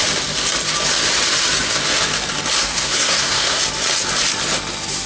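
Rag rustling and rubbing as gloved hands wipe grease off a small drill gearbox part, with irregular faint scratchy crackles.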